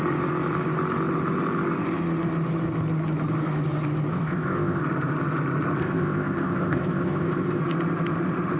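Motorcycle engine running steadily while riding, its pitch shifting slightly about two seconds in, over a steady hiss of tyres on the wet road.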